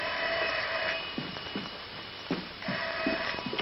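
Telephone bell ringing twice: a ring of about a second, then a shorter second ring near the end. A few soft knocks fall between the rings.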